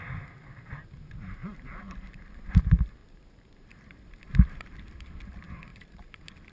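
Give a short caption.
Snow hissing and scraping under edges on a downhill run, swelling with the turns, with a few dull low thumps from bumps.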